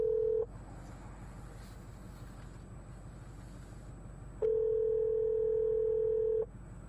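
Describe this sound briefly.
Telephone ringback tone.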